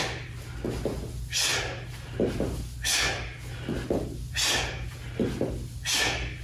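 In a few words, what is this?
breathing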